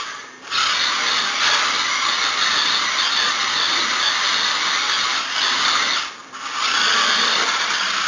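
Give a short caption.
Small electric motor and gear drive of an XMods radio-controlled toy car running, a high whir with gear noise.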